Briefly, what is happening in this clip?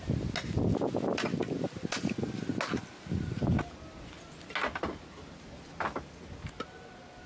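Hatchet chopping dry branches into firewood.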